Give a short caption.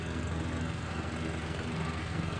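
Riding lawn mower's engine running steadily as the mower is driven along.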